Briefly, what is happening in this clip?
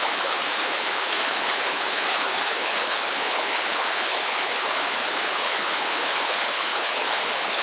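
Rain falling steadily, an even hiss with no single drops or thunder standing out.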